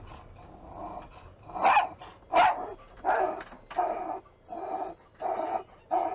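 A dog barking repeatedly: after a couple of fainter calls, a steady run of about seven sharp barks starts about one and a half seconds in, the first two the loudest.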